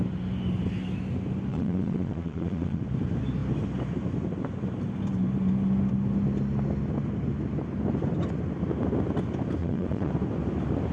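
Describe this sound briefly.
Car driving along a road, heard from inside the cabin: steady road and wind noise with a low engine hum that fades in and out.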